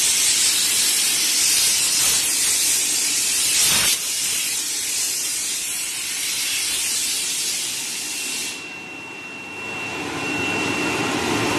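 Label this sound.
air blow gun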